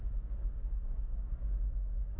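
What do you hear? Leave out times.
Vehicle driving along a mountain road: a steady heavy rumble of engine and road noise.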